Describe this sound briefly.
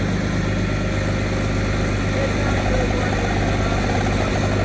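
Heavy wrecker tow truck's diesel engine idling steadily, a constant low hum.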